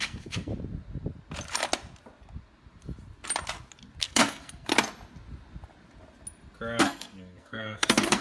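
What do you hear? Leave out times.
Loose steel sockets clinking and clattering against one another as they are picked up and shuffled by hand in a toolbox drawer, in scattered clusters of sharp metallic clinks.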